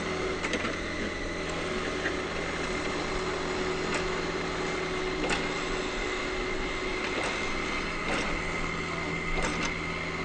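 Caterpillar mini excavator's diesel engine running steadily while the machine tracks over loose dirt and pushes it with its blade, with scattered clanks and rattles from the tracks and blade and a steady high whine above the engine note.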